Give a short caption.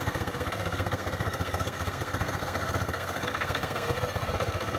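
Walk-behind two-wheel hand tractor's single-cylinder diesel engine running steadily under load, driving a rotary tiller through dry clods of soil.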